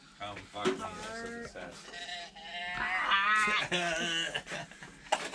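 Tip-over doe bleat can call sounding a drawn-out, wavering bleat that wobbles in pitch, goat-like, loudest about two and a half seconds in.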